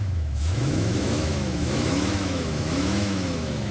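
Warmed-up Ford 429 Thunderjet big-block V8, fed by a new Edelbrock VRS 4150 four-barrel double-pumper carburetor, being revved by hand at the carburetor: three quick throttle blips, the engine pitch rising and falling with each before settling back.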